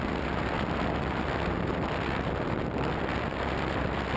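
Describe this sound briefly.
Steady rush of wind and propeller noise on an onboard camera's microphone as a FunCub RC plane flies, its electric motor driving the propeller just ahead of the camera.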